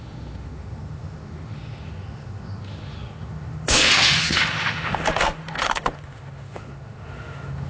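A single rifle shot about four seconds in: a sudden loud crack that trails off over about half a second. A quick run of sharp cracks and clicks follows over the next second or so, with a steady low hum underneath throughout.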